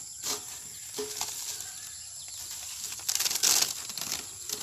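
Layers of a burnt computer circuit board being peeled apart and handled: brittle sheets of scorched fibreglass laminate rustling and crackling, with a louder scraping rustle about three and a half seconds in.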